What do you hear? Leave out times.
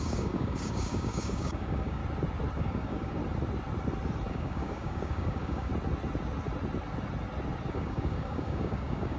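Metal lathe running with a single-point tool facing a brass-coloured blank.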